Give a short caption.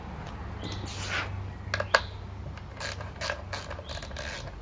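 Screws being undone on the side cover of a vintage Homelite VI-955 chainsaw.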